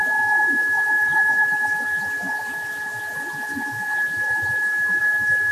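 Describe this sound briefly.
Langmuir MR-1 CNC mill's axis stepper motors giving a steady, faint whine during a continuous jog that moves the spindle head across the table.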